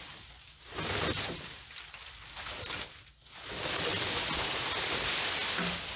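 Rustling, crackling noise of brush and a tangled grapevine being pulled and handled, easing off briefly twice.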